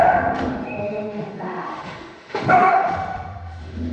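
Small dog barking twice, about two and a half seconds apart, each bark trailing off in a long echo off hard floors and walls.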